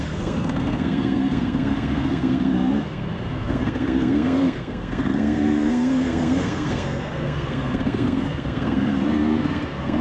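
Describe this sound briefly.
Off-road dirt bike engine revving up and down continually.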